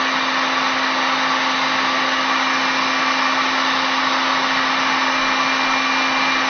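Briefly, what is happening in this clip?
Electric heat gun running steadily, blowing hot air onto heat-shrink tubing: an even rush of air with a constant low hum.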